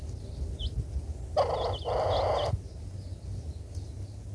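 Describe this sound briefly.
Birds at a seed feeder, Natal spurfowl among them.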